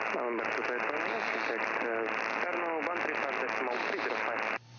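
An air traffic controller's voice over the aircraft's VHF radio, sounding thin and narrow like a radio transmission, with a low hum at the start and end of the transmission.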